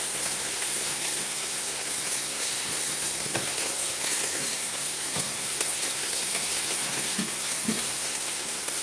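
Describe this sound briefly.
Steady rain falling on leafy forest trees: an even hiss with many scattered separate drops ticking close by.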